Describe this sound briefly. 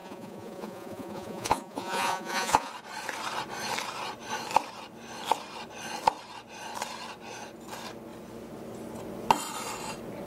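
A chef's knife dicing a yellow bell pepper on a wooden cutting board: quick runs of knife strikes against the board, broken by short pauses.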